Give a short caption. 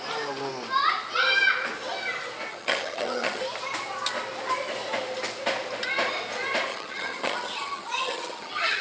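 Children playing, their high voices calling and chattering over one another throughout.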